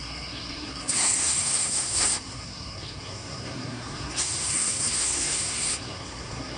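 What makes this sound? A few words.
MIG welder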